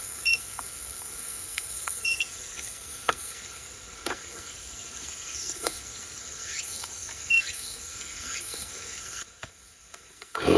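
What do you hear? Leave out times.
A few clicks and short beeps while the pump is connected.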